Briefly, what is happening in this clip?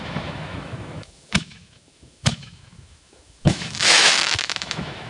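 Aerial firework shells bursting: about nine sharp bangs at uneven intervals.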